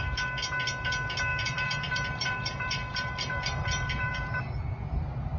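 Railroad crossing warning bell ringing rapidly, about three strikes a second, signalling an approaching train; it stops about four and a half seconds in. A steady low rumble runs underneath.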